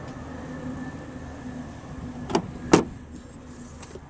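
Rear swing-out tailgate of a 2004 Honda CR-V being unlatched and opened: two sharp clicks about half a second apart, the second the louder, over a steady low hum.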